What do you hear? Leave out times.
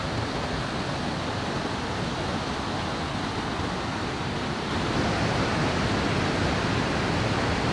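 Steady rushing of a large cascading waterfall, white water tumbling over boulders close by.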